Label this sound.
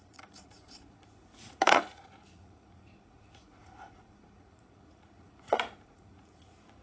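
handling tools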